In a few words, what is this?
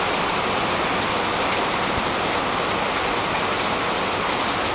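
rain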